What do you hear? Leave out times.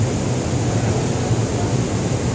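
A steady low hum with a hiss above it, under an indistinct murmur of many people talking.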